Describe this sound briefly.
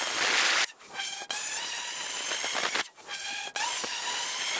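Hypertherm Powermax 45 plasma cutter torch cutting through 5-inch steel pipe: a loud, rough hiss from the arc that cuts out briefly and restarts many times along the cut.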